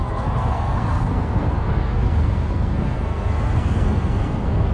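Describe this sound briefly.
Wind rushing over the microphone of a motorcycle-mounted GoPro while riding, with the motorcycle's running and road noise beneath, a steady deep rumble throughout.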